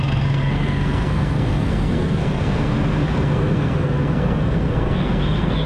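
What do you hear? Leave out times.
Car driving through city traffic: steady engine and road rumble with street traffic around it.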